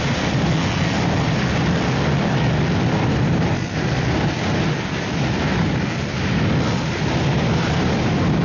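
Several pit bike engines running hard and revving in a race, a dense, continuous racket.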